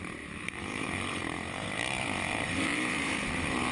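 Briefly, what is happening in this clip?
Motocross bike's engine under hard riding, revving up and falling back over and over as the throttle is worked and gears change through the corners.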